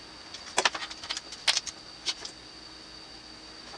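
Hands handling a light bulb and plugs and leads, a few sharp plastic clicks and clacks about a second in and again near two seconds, over a faint steady high-pitched whine.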